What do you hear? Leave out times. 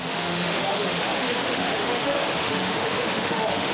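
Turbodiesel race truck passing close to a trackside microphone.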